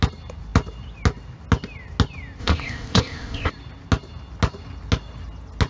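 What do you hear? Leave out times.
Basketball pound-dribbled hard with one hand at shoulder height on a concrete driveway.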